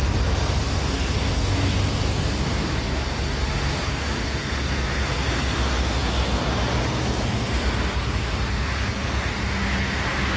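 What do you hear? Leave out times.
Road traffic: vehicle engines and tyres.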